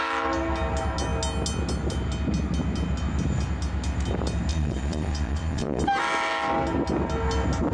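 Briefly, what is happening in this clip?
EMD SD40-2 and SD40-3 diesel locomotives, 16-cylinder two-stroke 645 engines, working under load as they throttle up to climb out of the yard.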